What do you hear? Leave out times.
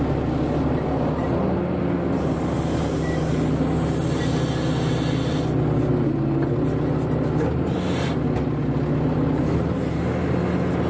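KATO crawler excavator's diesel engine and hydraulics running steadily under working load, heard from the operator's cab as the arm and bucket move, the engine note wavering slightly as the load changes.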